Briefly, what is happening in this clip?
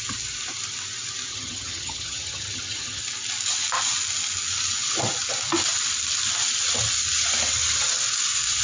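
Grated gooseberry and ginger frying in oil in a clay pot, sizzling steadily.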